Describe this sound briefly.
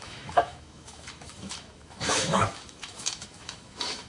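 English bulldog making sounds close up.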